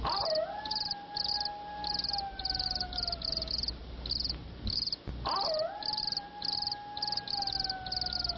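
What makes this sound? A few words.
cricket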